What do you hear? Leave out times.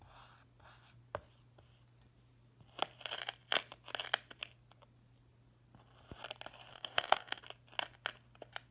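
A metal knife blade slicing down through a block of packed crunchy sand.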